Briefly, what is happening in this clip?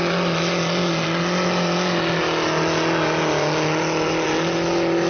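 Compact diesel pulling tractor running flat out under full load as it drags a weight-transfer sled.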